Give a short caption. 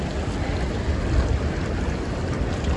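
Steady rush of turbulent water pouring out below a dam spillway, with wind noise rumbling on the microphone.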